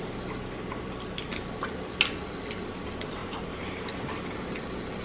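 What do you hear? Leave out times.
Close-up chewing of a mouthful of sushi, with faint scattered clicks of wooden chopsticks.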